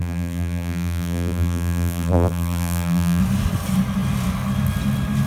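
Tractor engine running steadily under load at about 1400 rpm, driving a MAJOR CYCLONE rear-mounted sickle mulcher through its 1000 rpm PTO while it cuts rushes and grass. A brief thud comes about two seconds in.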